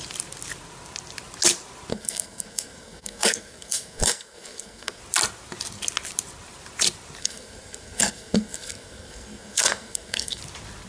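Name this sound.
slime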